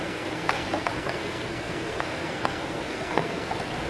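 Inflatable blower fans running with a steady rushing whir and a faint hum, with a few scattered faint clicks and knocks.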